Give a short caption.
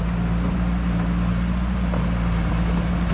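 An engine running steadily at a constant pitch.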